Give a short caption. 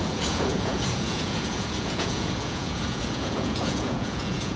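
Long rake of freight engineering wagons rolling past.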